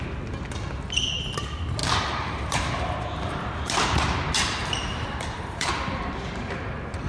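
Badminton rackets striking a shuttlecock in a rally: sharp cracks every second or so, with short sneaker squeaks on the hardwood court floor between shots.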